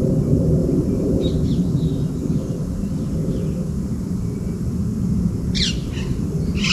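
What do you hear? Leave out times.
Birds calling.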